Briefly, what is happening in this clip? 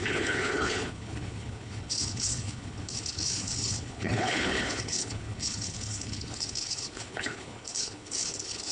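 Gold Dollar 66 straight razor scraping through lathered stubble in short, faint, scratchy strokes.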